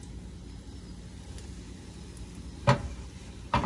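Two sharp clanks of a skillet and spatula, about a second apart near the end, as fried onions are scraped out of the pan, over a low steady hum.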